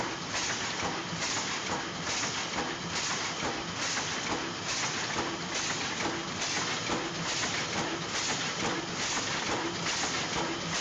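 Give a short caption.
Automatic sheet feeder of a pneumatic die-cutting machine running, taking corrugated board sheets off the stack one after another: a loud, continuous mechanical clatter with an even, quick rhythm.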